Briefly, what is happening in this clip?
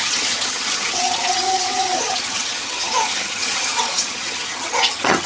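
Wet chopped cabbage sizzling and crackling in hot melted butter in a pot, a steady hiss.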